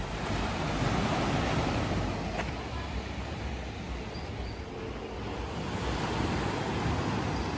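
Sea surf washing onto the shore, swelling and easing twice.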